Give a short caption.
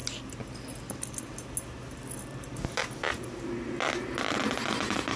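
A dog tugging and shaking a blanket: scattered small clicks.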